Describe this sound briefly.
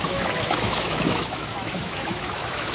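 Canoe paddles dipping and pulling through river water, with water splashing and rippling around the hulls.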